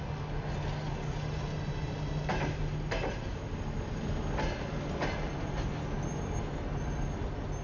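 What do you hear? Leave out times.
Passenger coaches rolling slowly past with a steady rumble.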